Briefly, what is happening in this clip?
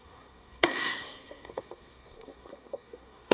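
Hammer blows on a block of timber, driving a bearing race into a boat trailer wheel hub: a few light taps.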